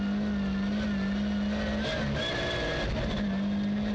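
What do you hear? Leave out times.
Competition car's engine running loud at high revs, heard from inside the cabin.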